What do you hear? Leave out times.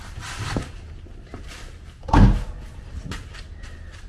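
Scattered clinks, scrapes and rubbing as a large screwdriver and a cloth are worked around a Sherp tire's metal bead-lock ring.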